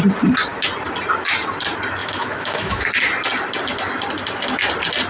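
Mustard seeds spluttering in hot oil in a kadai: a short loud burst as they go in, then scattered sharp pops that come thicker toward the end as the oil gets them popping.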